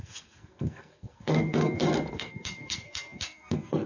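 Small metal motorcycle carburetor knocking and tapping against a concrete floor as it is handled and turned over: about a dozen quick, sharp knocks over two seconds, starting about one and a half seconds in.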